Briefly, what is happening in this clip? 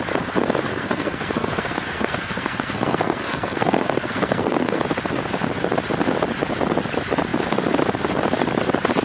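Freight train cars (tank cars, covered hoppers and boxcars) rolling past at speed: a steady rumble of steel wheels on rail with dense clattering, mixed with wind noise.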